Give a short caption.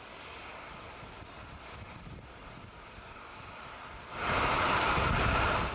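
Jet aircraft engine noise on an airport apron, a steady rushing hum.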